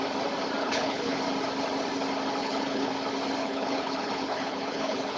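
Small flat-die pellet machine with a 5.5 HP motor running steadily while it takes feed material through its hopper. It makes an even hum with one steady tone.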